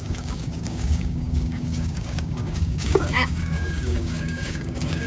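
A bird calling: a quick run of short calls about three seconds in, then three short, level whistled notes, over a low steady hum.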